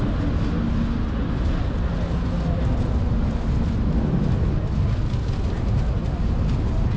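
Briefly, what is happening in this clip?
Busy street ambience: a steady low rumble of road traffic with voices of passers-by mixed in.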